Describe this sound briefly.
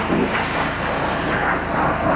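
Gas-engine pressure washer running steadily, with the hiss of its high-pressure spray striking the boat's hull in repeated spells.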